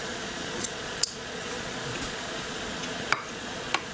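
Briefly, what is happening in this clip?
A person eating spicy malatang with chopsticks: chewing and mouth sounds with scattered short clicks of chopsticks and food against the bowl, over a steady background hiss.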